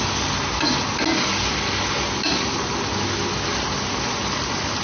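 Chicken breast and long beans sizzling as they stir-fry in a non-stick pan, stirred with a wooden spatula. A few sharp taps of the spatula against the pan come in the first two and a half seconds over the steady sizzle.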